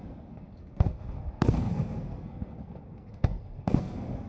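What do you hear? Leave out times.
Aerial firework shells bursting in a display: about ten loud bangs at irregular intervals, each trailing off in a long rolling echo.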